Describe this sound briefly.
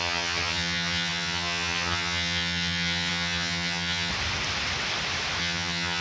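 Steady rain falling on wet ground and leaves.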